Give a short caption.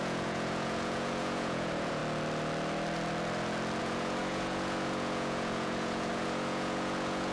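Freshly rebuilt EZGO golf cart gas engine on a test stand, cranked over by its starter-generator and sputtering a few times.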